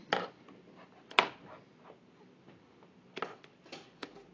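A metal baby spoon clicking and tapping against a plastic high-chair tray and bowl: a few scattered sharp taps, the loudest about one and a half seconds in.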